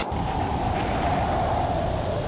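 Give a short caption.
Storm wind howling over a heavy low rumble.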